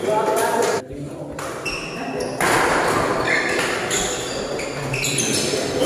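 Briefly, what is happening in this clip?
Badminton doubles rally in a hall: short high squeaks of court shoes on the floor and sharp racket hits on the shuttlecock, over voices of players and onlookers.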